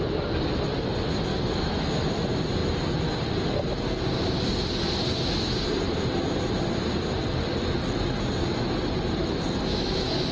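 Steady, unbroken drone of heavy machinery or engines, a dense rumbling noise with no clear rhythm.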